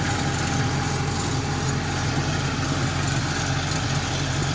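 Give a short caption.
Crawler rice combine harvester's diesel engine running steadily at an even pitch as the machine creeps forward on its tracks.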